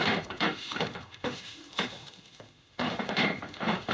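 A heavy cast-iron frying pan is turned back and forth by hand on a gas stove's metal grate, making a run of scraping knocks. The knocks come in two spells with a lull near the middle. The pan is rotated so the flatbread inside cooks evenly.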